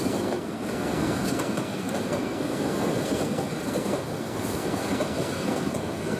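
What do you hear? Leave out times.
Freight train cars (covered hoppers, flatcars, gondolas and boxcars) rolling past close by, their steel wheels rumbling steadily on the rails.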